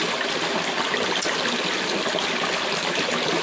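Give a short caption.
Steady rush of a flowing stream.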